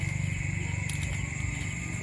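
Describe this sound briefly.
Night insect chorus.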